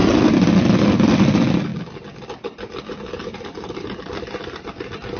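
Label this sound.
fireworks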